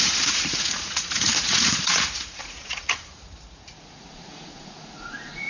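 Rustling and crackling of brush with sharp snaps of dry twigs, as something moves through dense forest undergrowth, dying away about halfway through. Near the end a high whistle-like tone rises and holds.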